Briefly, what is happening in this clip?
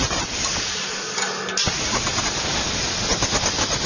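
Angle grinder grinding down the welds on a motorcycle exhaust pipe, a steady harsh rasp.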